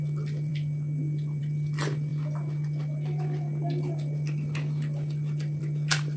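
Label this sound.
food crunching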